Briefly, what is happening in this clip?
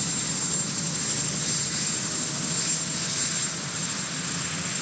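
Marine One, a Sikorsky VH-3D Sea King helicopter, running on the ground with its rotor turning: a steady low rotor and engine rumble with a thin high turbine whine over it.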